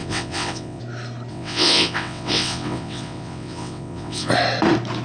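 Steady low hum of a Mondial air fryer running, with a short breathy rush about one and a half seconds in and a sharp knock near the end.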